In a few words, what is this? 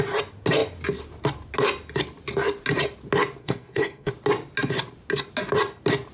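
rice paddle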